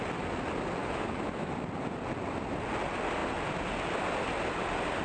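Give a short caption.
A single-cylinder dirt motorcycle riding at road speed, its engine running under heavy wind rush on the microphone.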